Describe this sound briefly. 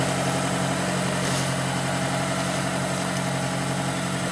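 GAZelle van's engine running steadily, heard from inside the cab, slowly growing quieter.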